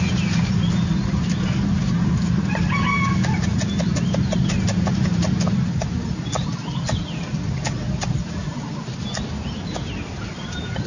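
Cleaver chopping red chillies on a round wooden chopping board: a run of sharp, uneven knocks, thickest in the middle. Birds call faintly in the background over a steady low hum.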